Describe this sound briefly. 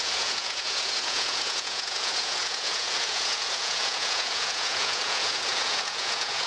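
O scale two-rail model trains rolling along the track: a steady rattle of metal wheels over rail and rail joints, swelling and easing a little as cars pass close.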